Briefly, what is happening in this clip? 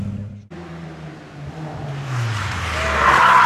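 Two rally cars going by in turn. First a Renault Clio rally car's engine builds and rises in pitch as it approaches and passes.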